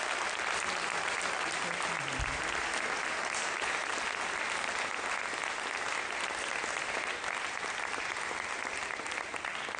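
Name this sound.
applause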